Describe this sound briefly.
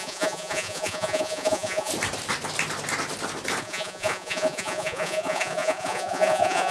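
Audience clapping and cheering.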